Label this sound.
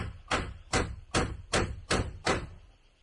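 wood striking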